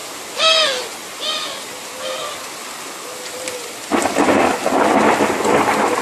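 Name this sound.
thunder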